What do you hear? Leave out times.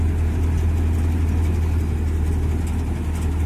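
Tractor-mounted combine harvester on a John Deere tractor running steadily while it harvests paddy, a loud steady engine hum under the rattle of the machinery.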